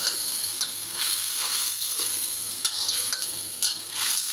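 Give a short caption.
Minced meat cooking in a little water in a wok over a gas flame.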